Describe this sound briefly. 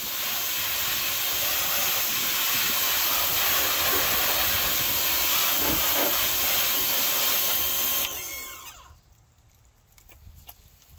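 Pressure washer running, its wand spraying a jet of water against the car's front underside and engine cradle.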